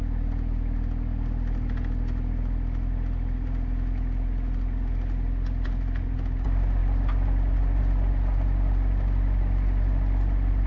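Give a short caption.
A 4x4 camper's engine running steadily while driving a gravel mountain road, with road noise.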